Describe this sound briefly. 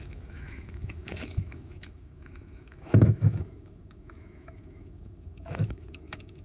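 Sporadic cracks and pops with faint crackling between them.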